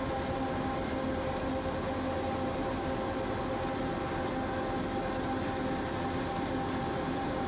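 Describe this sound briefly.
Union Pacific SD70AH diesel-electric locomotive running steadily at about 30 mph, heard from a car driving alongside it: a loud drone with several steady tones.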